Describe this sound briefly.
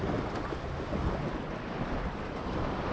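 Sea surf washing onto the beach.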